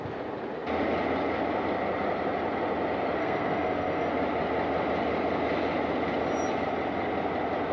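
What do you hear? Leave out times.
Mohawk, Adirondack & Northern diesel locomotive working with a train of tank cars, its engine a loud, steady drone.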